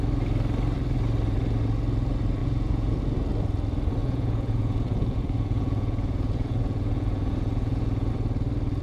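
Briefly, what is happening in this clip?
Motorcycle engine running steadily at low speed on a rough gravel track, heard from the rider's helmet.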